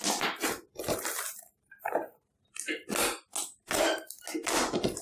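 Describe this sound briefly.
Fluffy slime being stretched, folded and poked by hand.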